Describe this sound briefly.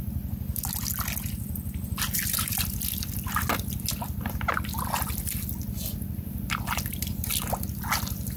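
Small splashes, drips and squishes of shallow muddy water as hands feel through it for snails, with a few sharp clicks.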